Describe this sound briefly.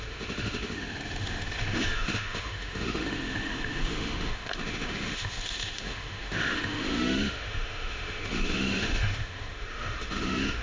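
Engine of an off-road vehicle revving up and down over and over as it is ridden hard over rough ground, with clatter from the ride.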